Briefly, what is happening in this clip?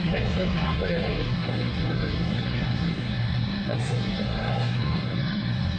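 Steady electrical mains hum from the stage's sound equipment, with faint voices talking underneath.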